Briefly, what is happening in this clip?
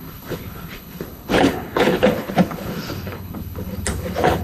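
The small engine of a 1992 Arctic Cat Kitty Cat being pull-started, after a carburettor float adjustment.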